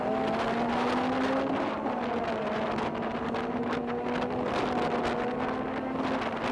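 Two front-wheel-drive drag cars at full throttle accelerating away down the strip, their engine note held high with a few short breaks. Wind buffets the microphone.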